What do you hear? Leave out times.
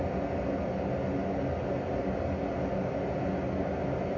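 Handheld electric leaf blower blowing air into a forge, running with a steady whirring hum.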